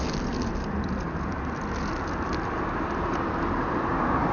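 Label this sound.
traffic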